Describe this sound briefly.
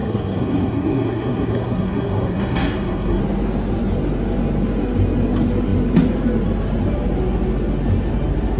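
Stainless-steel roll-top chafing dish lids knocking as they are swung open and shut: four sharp metal clanks over a steady background hum.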